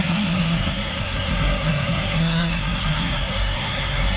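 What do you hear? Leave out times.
Yamaha R1's crossplane inline-four at full throttle, its pitch climbing steadily through the gears, with four quick upshifts that each drop the pitch.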